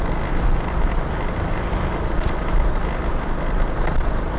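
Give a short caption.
Riding a motor scooter: wind buffeting the microphone in uneven low gusts over the scooter's running engine and road noise.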